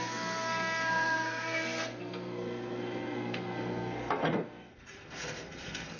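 A stationary woodworking power tool running and cutting a board. The cutting noise stops about two seconds in while the motor keeps humming. A sharp knock of wood comes about four and a half seconds in, and the sound is quieter after it.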